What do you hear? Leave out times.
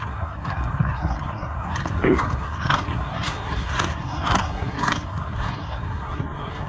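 A horse cantering and jumping on a sand arena.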